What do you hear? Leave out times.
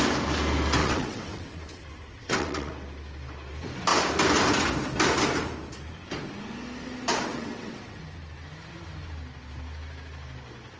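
Natural-gas Peterbilt 320 front-loader garbage truck running with a steady low engine hum.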